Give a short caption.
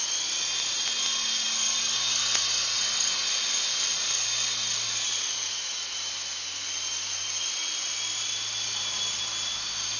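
Esky Big Lama coaxial RC helicopter in flight: its small electric motors and rotors give a steady high whine whose pitch wavers up and down with the throttle.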